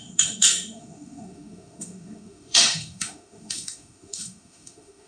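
A metal spoon clinking against small dishes several times while ingredients are spooned out, with the sharpest clink about two and a half seconds in.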